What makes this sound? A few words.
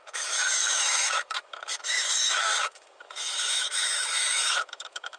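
drill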